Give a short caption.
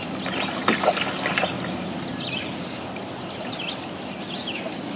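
Small birds chirping and calling repeatedly over a low, steady background hum.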